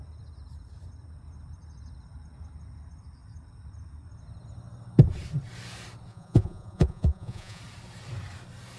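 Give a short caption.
Insects chirping steadily outside.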